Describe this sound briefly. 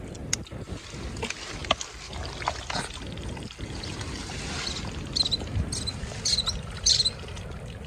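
Hands squelching and sloshing through thick wet mud and muddy water.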